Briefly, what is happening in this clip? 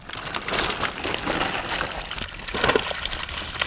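A net-load of freshly caught roop chand (pacu) flapping and slapping against each other and the wet mesh while hands sort through them: a dense run of short wet slaps and clicks with net rustling.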